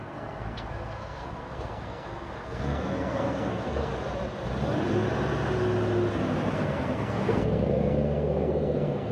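Chevrolet Impala's 383 stroker V8 running at idle, its note growing louder and shifting in pitch about three seconds in. Its exhaust needs a little muffler work, according to the dealer.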